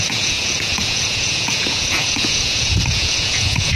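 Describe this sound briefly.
Steady chorus of field insects, a high shrill trill pulsing evenly, with faint ticks at regular intervals.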